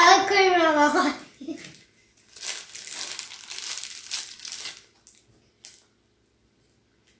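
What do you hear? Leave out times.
A small plastic bag of candy decorations crinkling on and off as it is handled, between three short bursts of a child's voice.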